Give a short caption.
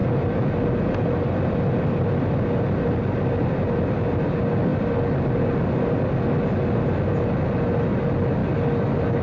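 Jet engine and airflow noise inside an Airbus A320's cabin, heard from a seat over the wing on the descent to landing: a loud, unchanging rush with a steady droning tone running through it.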